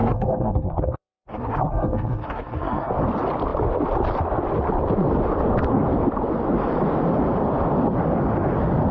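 Seawater rushing and splashing around an action camera held at water level on a surfboard in small breaking surf, with wind buffeting the microphone: a dense, low churning noise with scattered sharp ticks. The sound cuts out completely for a moment about half a second in.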